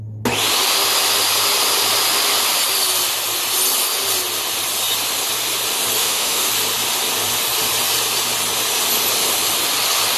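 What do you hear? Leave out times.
DeWalt jobsite table saw running and ripping a treated pine deck board, taking a blade's width off the edge. There are three long runs of cutting.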